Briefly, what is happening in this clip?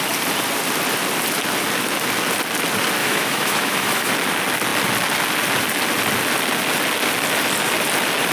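Torrential cloudburst rain falling in a steady, even hiss.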